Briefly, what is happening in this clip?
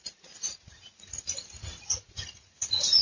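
Light rain: scattered drops and drips pattering.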